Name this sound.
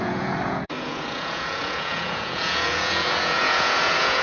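SUV engine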